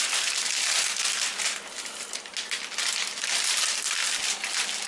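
Plastic freezer bag crinkling and rustling in a rapid, irregular run of crackles as hands stuff pieces of raw pork into it.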